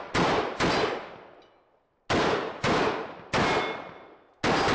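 Unsuppressed short-barreled Desert Tech bullpup rifle firing six shots, two quick ones near the start and four more after a short pause, each loud crack trailing off with a metallic ring.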